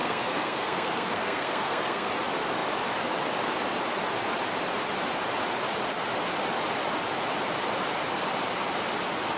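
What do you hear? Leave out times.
Mountain brook cascading over boulders in a narrow rock gorge: a steady rush of water that holds the same level throughout.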